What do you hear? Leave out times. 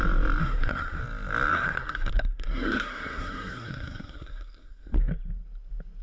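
Dirt bike engine revving hard, its pitch rising and falling several times.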